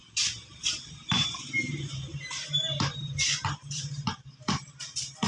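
Basketball being dribbled on a concrete court: a string of sharp, unevenly spaced bounces.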